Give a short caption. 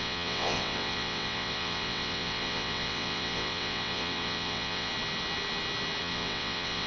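Steady electrical hum and hiss of the recording setup, with no speech.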